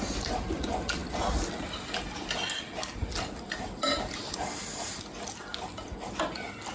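Metal spoons clinking and scraping against glass plates while scooping chatpat, a series of small light clicks with one sharper clink about four seconds in.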